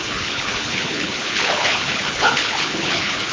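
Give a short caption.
Water spilling steadily from a raised spa into a swimming pool.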